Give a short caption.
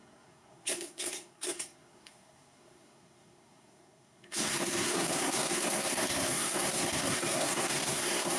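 Marchant 8CMR electromechanical calculator working on its own.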